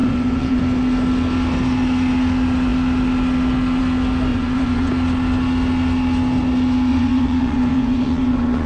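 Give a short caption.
Small boat's motor running steadily at cruising speed, a constant hum that holds the same pitch throughout, over the rush of wind and water.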